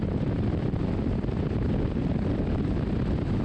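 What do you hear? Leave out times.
Bass boat running at speed over open water.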